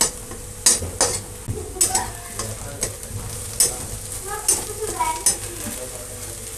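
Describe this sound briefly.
Steel spatula stirring and scraping chopped onions frying in ghee in a steel kadai.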